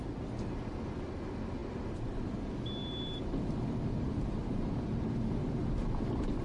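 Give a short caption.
Steady road and engine noise heard from inside a car cruising on an expressway.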